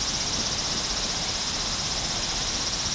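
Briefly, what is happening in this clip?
Two sharp knocks as a Thermos can cooler holding a drink is handled and set on a wooden table, over a steady rushing noise.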